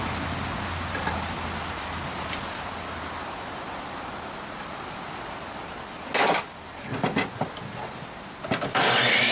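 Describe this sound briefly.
Hitachi miter saw cutting a 2x4: a couple of sharp knocks as the board is handled.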